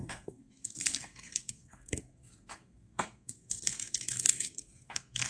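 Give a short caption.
Pearl and crystal beads and nylon fishing line being handled and threaded, giving irregular crackling and rustling with small clicks.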